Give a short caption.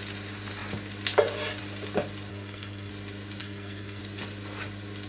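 Courgette fritters sizzling in olive oil in a frying pan, with a few clicks and scrapes of a spatula against the pan as they are lifted out.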